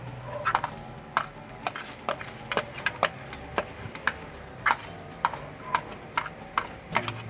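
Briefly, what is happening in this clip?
A long metal spoon clinking and scraping against a wok and a plastic ingredient tray as chopped onions are scooped and stirred in.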